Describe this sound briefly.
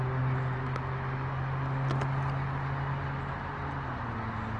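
Amtrak GE Genesis diesel locomotive approaching.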